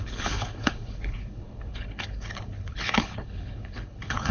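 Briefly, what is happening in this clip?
Handling noises from a plastic CD jewel case and its paper booklet: scattered sharp clicks of the case and rustles of pages being turned, over a low steady hum.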